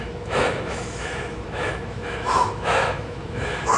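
A person breathing hard while holding an isometric resistance-band pull: four or five short, faint breaths spread across the few seconds.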